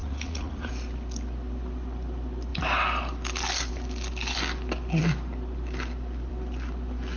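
Close-up crunching and chewing of toasted cheesy garlic bread, a cluster of crisp crunches about two and a half to five and a half seconds in, with a few faint mouth clicks around them.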